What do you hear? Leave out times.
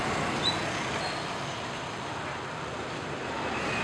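Motor scooters and motorbikes passing at low speed, a steady mix of small engines and tyre noise.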